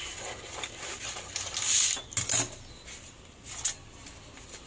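Kitchen scissors snipping through a sheet of sponge cake and its baking paper, with soft rustling, then a sharp clack about halfway through as the metal scissors are set down on the marble worktop, and a lighter tick near the end.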